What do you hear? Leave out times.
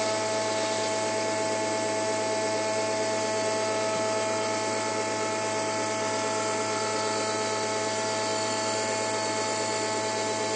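Angle grinder grinding rust off the spinning cutterhead spindle of a planer-thicknesser.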